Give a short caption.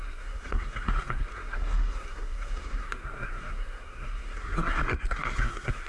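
Skateboard wheels rolling fast over rough, cracked pavement: a steady rolling roar with many sharp clacks as the wheels strike cracks and bumps, over a low rumble.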